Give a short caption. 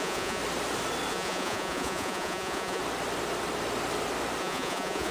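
Steady rushing machine noise of a robot-loaded CNC tool grinding cell.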